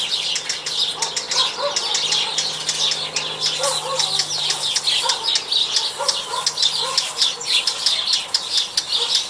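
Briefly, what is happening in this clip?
A chorus of small birds chirping continuously.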